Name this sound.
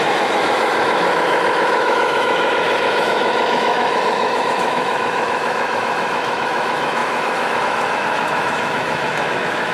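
RC truck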